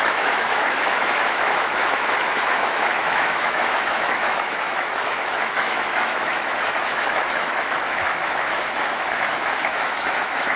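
Large audience applauding steadily, a dense clapping that eases slightly toward the end.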